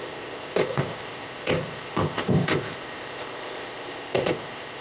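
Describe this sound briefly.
Kitchen work sounds: scattered sharp knocks and clatters of utensils and equipment.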